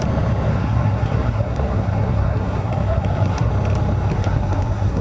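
Single-engine light plane's engine and propeller droning steadily, heard inside the cabin as it rolls along the runway, with a few faint ticks.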